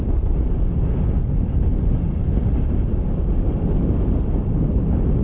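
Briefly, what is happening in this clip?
Steady wind rushing over the microphone, mixed with the engine and tyre noise of a motorcycle being ridden.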